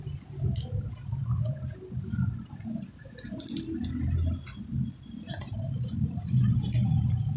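Budgerigars pecking at a corn cob and a leaf: small irregular beak clicks and taps on a hard floor, over a low rumble.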